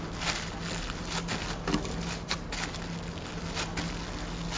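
A cling-film-wrapped bamboo sushi rolling mat squeezed and pressed by hand around a sushi roll to shape it: irregular soft crinkling of the plastic and light clicks of the bamboo slats, several times a second.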